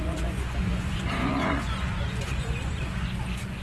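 A single short low from cattle, about a second in, lasting about half a second, over a steady low rumble.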